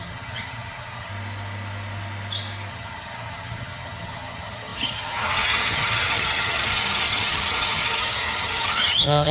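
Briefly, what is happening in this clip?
Small hand-held hair dryer running steadily, blowing on wet baby monkeys.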